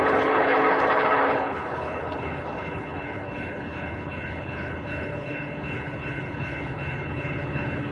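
Norfolk Southern freight train's lead locomotive, an EMD SD70ACe, sounding its horn in a long blast that cuts off about one and a half seconds in. After it the diesel locomotives rumble steadily and grow slowly louder as the train approaches, with a faint steady high tone above.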